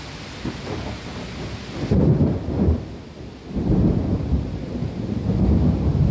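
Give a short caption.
Thunderstorm.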